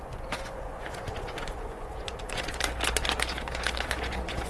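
Clear plastic zip bags crinkling and rustling while bagged thermometer probes and cables are handled, with many small irregular clicks and taps, busiest in the middle.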